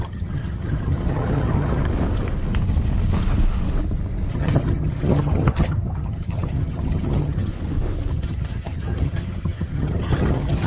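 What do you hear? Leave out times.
Wind buffeting the microphone as a mountain bike descends a dirt jump line at speed, with the tyres crunching over packed dirt and loose gravel and the bike rattling over bumps.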